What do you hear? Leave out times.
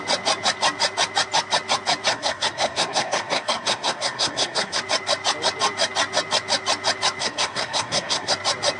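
A motor-driven toka chaff cutter chopping green fodder.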